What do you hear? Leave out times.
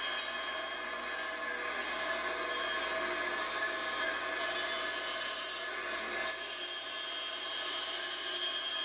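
Bandsaw running steadily while a thin hardwood board is fed through the blade, a continuous machine noise with a high, steady whine.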